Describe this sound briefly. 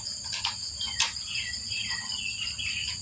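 Outdoor ambience of steady, high-pitched insect drone.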